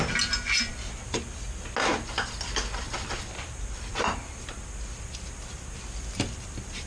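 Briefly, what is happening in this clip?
Intermittent clicks and clinks of small metal hand tools and a circuit board being handled and set down on a workbench.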